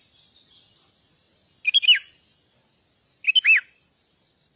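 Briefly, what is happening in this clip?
A bulbul calling.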